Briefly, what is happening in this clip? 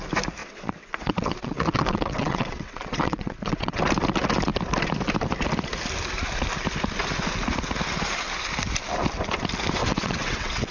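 Mountain bike riding over a rough, muddy trail: wind on the microphone over a constant rattle and knocking from the bike on the ground.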